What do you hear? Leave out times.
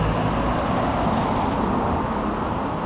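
Street traffic: a car approaches and passes.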